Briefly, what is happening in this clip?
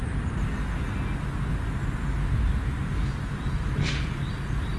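Garden ambience: faint runs of short, high bird chirps over a steady low rumble.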